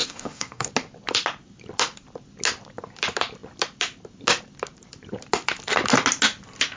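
Plastic water bottle crinkling and crackling in the hand while being drunk from, in irregular sharp crackles that bunch together about five and a half seconds in.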